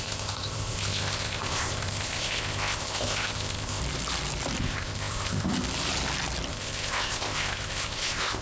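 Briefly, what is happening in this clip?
Kitchen food-preparation sounds: food and utensils being handled.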